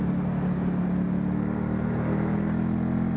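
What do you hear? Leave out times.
Ducati Monster 797's air-cooled L-twin engine with a Termignoni exhaust, running at steady revs while riding, over a haze of wind and road noise.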